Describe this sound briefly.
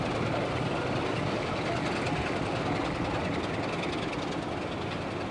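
Train rolling slowly toward the station.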